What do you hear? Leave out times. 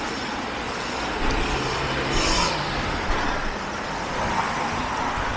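Road traffic on a city street, a steady rumble of passing cars and buses. Several brief, irregular low bumps sit on top of it, the loudest things heard.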